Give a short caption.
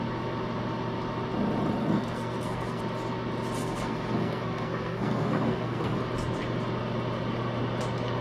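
Yorkshire terrier puppies growling and yipping in play, in short scattered bursts.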